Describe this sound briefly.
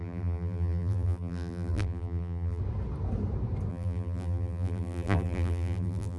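Car engine idling with a steady low hum, heard from inside the car, while long wooden boards are slid in through the back.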